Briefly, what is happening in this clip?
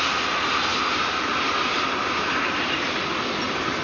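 An Amtrak passenger train passes close by, its GE Genesis P42DC diesel locomotives leading and Superliner cars following, with steady rolling wheel-on-rail noise.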